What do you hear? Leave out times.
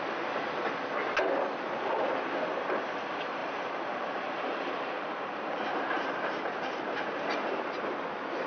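A CAT 374F excavator's C15 diesel engine and hydraulics running steadily while its demolition grab handles concrete rubble.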